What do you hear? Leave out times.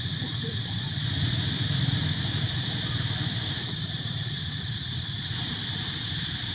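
Outdoor insect chorus: a steady shrill drone.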